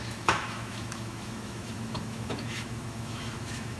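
Wire cutters snipping off the end of a plastic elevator-chain pin: two sharp snaps in the first half second, then a few faint clicks, over a steady low hum.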